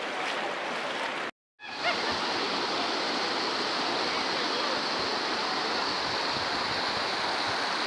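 Muddy floodwater rushing and pouring over a raised road divider in a steady torrent. The sound drops out to silence for a moment about one and a half seconds in, then the rushing resumes unchanged.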